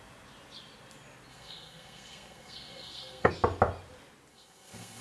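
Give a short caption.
Knocking on a wooden door: one heavy knock.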